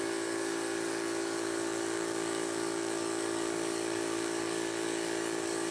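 Yong Heng high-pressure PCP air compressor running steadily under load, a constant mechanical drone as it pumps air into a tank at about 3,600–3,700 PSI.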